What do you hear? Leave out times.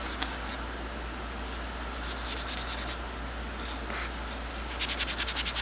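Cloth rubbing over the black finish of a Singer 221 Featherweight sewing machine's bed, buffing off sewing machine oil. The rubbing comes in three spells of quick back-and-forth strokes.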